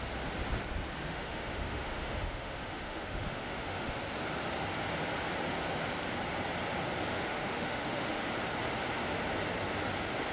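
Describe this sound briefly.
Heavy rain and rushing floodwater: a steady, dense hiss of water.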